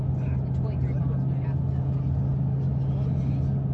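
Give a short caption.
Car cabin at highway speed: steady low rumble of road and engine noise, with faint indistinct voices underneath.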